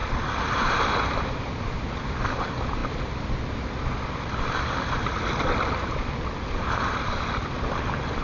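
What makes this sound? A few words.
waves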